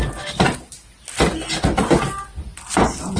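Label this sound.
knife chopping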